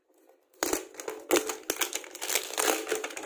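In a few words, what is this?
plastic wrap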